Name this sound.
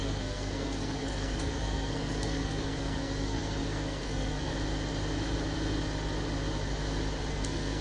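excavator engine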